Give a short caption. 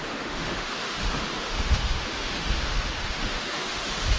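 Steady rushing of running water, slowly fading, with a few light clicks.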